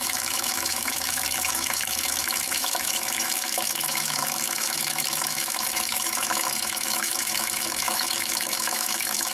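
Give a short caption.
Antifreeze draining from a tractor radiator's bottom drain, pouring in a steady stream into a plastic bucket and splashing.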